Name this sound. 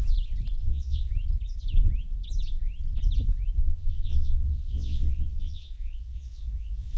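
bird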